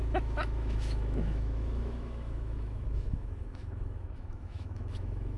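Motor scooter running while riding a rough dirt track: a steady low engine hum that turns into a rougher, uneven rumble about halfway through.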